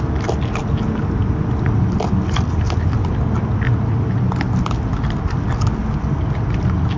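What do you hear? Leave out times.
Raccoons eating dry pet-food kibble close to the microphone: a steady run of sharp, irregular crunches and clicks as the pellets are bitten and chewed, over a constant low rumble.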